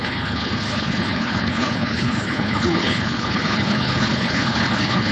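Diesel locomotives of an approaching loaded coal train, led by a GE ES44DC and an EMD SD70ACE: a steady low engine drone that grows slowly louder.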